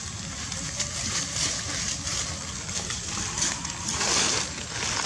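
Dry fallen leaves rustling and crackling as macaques shift and walk about on them, busier and louder from about three and a half seconds in.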